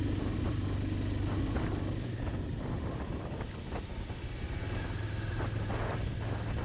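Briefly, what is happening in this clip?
Motorcycle engine running steadily at road speed, with wind rushing over the microphone.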